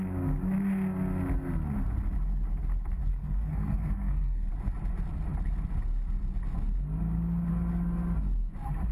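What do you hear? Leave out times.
Racing boat's engine running hard at high revs, heard close from on board. Its pitch dips and rises several times as the throttle is eased and reopened.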